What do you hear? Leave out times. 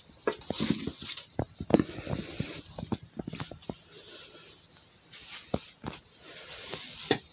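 Irregular light knocks, clicks and rustling as someone moves through a cluttered room carrying a pair of boots, brushing against things and handling the camera.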